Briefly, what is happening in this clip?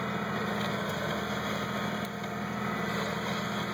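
Kubota B1700 compact tractor's three-cylinder diesel engine running steadily while it pushes snow.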